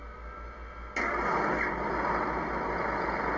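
The Tamiya M551 Sheridan RC tank's onboard sound unit playing a simulated engine start through its small speaker. A faint rising starter whine is followed, about a second in, by the engine catching suddenly and settling into a steady idle.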